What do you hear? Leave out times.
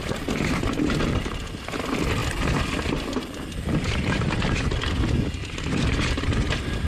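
Mountain bike riding fast down a rocky dirt trail: tyres crunching and rolling over dirt, rock and dry leaves, with the bike clattering in quick knocks over the bumps, under a steady rush of wind noise.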